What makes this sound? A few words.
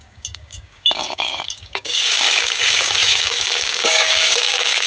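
frying food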